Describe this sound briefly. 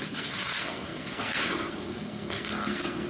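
A cricket's steady high trill runs throughout, with irregular footsteps and scuffs on concrete and grit over it.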